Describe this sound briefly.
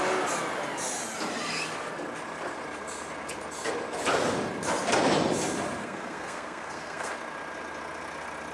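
Garbage truck's diesel engine running steadily, broken by several loud, sharp hisses of compressed air from its air brakes.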